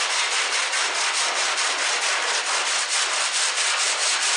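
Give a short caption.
Body file in a two-handled holder rasping back and forth across the bare sheet-steel roof of a 1964 Volkswagen Beetle, in quick, even strokes. The filing shows up the high spots left after hammer-and-dolly straightening.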